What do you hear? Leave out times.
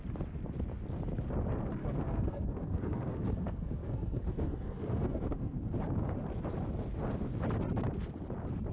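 Loud wind rushing and buffeting over the microphone of a camera carried on a horse moving fast on a riding track, the air noise swelling and dipping unevenly.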